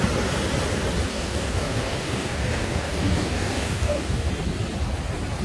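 Ocean surf breaking and washing over a sandstone rock shelf, a steady rushing noise, with wind buffeting the microphone.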